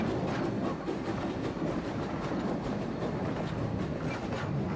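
A passenger train hauled by a small saddle-tank steam locomotive rolls past at low speed, the coach's wheels clicking over the rail joints in an irregular, steady clatter.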